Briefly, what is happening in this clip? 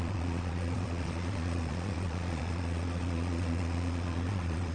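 Steady low drone of a ship's diesel engines running, an even hum with no change in pace.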